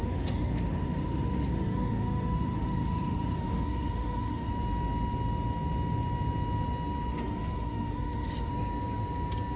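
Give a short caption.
Airbus A321neo cabin in flight after takeoff.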